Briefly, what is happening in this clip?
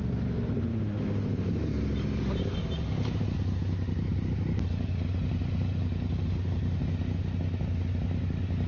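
Yamaha MT motorcycle engine heard from the rider's seat.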